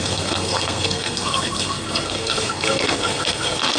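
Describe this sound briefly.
Goat feeding with its muzzle in a metal basin of water: irregular wet splashing and clicking.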